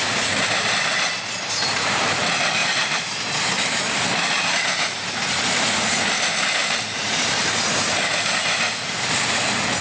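Double-stack container well cars of a freight train rolling past close by, steel wheels running loudly on the rails. The noise dips briefly about every two seconds as the cars go by.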